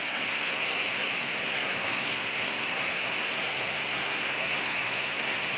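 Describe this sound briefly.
Heavy rain falling steadily onto a pond's open water: a dense, even hiss that holds at the same loud level throughout.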